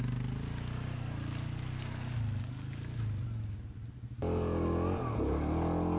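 Yamaha Grizzly 700 ATV's single-cylinder engine revving under load as the quad tries to push through deep mud. About four and a half seconds in it turns abruptly louder and revs higher, wavering up and down.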